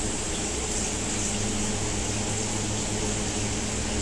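Steady low hum and hiss of background noise, even throughout, with no distinct knocks or tool sounds.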